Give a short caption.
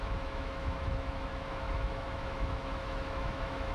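Steady drone heard on the deck of a passenger ferry under way at sea: a low rumble with a constant mid-pitched hum from the ship's engines and ventilation machinery.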